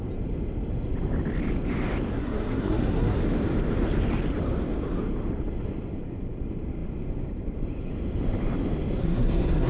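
Steady rush of airflow buffeting an action camera's microphone on a paraglider in flight.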